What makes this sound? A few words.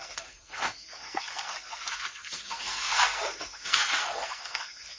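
insects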